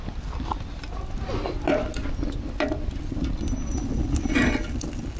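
Aluminium camping frying pan set down with a clank onto logs over a wood fire about one and a half seconds in, then a lighter knock about a second later. A steady low crackle follows as the pan sits over the fire.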